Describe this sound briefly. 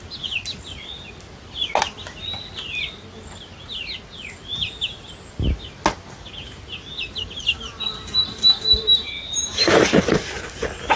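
Young pullets softly peeping and cheeping: many short, high calls scattered throughout, with a few sharp clicks.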